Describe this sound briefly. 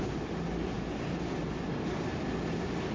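Stockholm Metro C14 subway car running at speed, heard from inside the passenger cabin: a steady rumble of wheels on rail and running gear.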